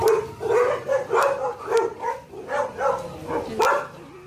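A dog barking over and over in quick succession, about two to three barks a second, with a short lull near the end.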